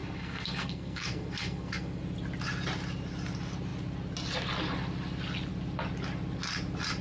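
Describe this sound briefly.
Wire spider strainer and perforated ladle clinking and scraping against an aluminium wok as crisp fried cassava chips are stirred and scooped out of the oil, with the chips rustling; a steady low hum runs underneath.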